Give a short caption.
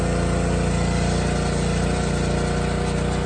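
Subaru small four-stroke engine on a hydraulic log splitter.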